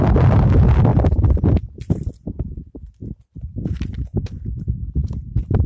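Wind buffeting the camera's microphone in gusts: heavy rumbling noise for the first two seconds, a lull about halfway, then fitful short bursts.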